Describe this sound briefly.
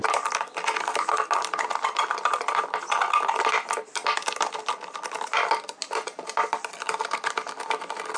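A hand screwdriver turning out the screws of a plastic washing-machine drain pump housing: irregular clicks, scrapes and taps of the screwdriver and plastic parts.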